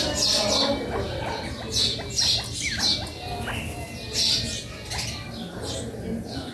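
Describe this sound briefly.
Chukar partridge chicks peeping.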